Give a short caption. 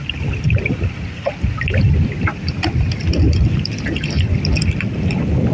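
Wind buffeting the microphone and water slapping against a wooden boat, with scattered light knocks and rustles as a fine mesh gill net is hauled in over the side by hand.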